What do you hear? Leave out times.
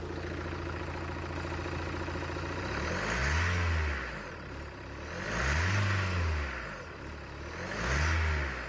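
Renault Trafic's four-cylinder turbo-diesel engine idling steadily, revved up and let fall back to idle several times.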